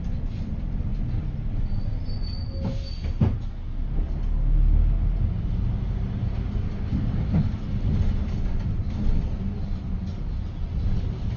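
Cabin sound of a Hyundai New Super Aero City city bus with its C6AF CNG engine: a steady low rumble with light squeaks and rattles, and one sharp click about three seconds in.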